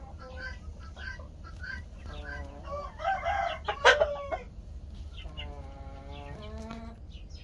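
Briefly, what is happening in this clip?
A flock of chickens calling, Light Sussex hens and a rooster among them.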